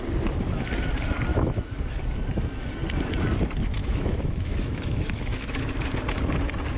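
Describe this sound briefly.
Wind buffeting an action camera's microphone while an e-mountain bike rolls along a dirt singletrack, with steady tyre rumble and frequent clicks and rattles from the bike over the rough ground.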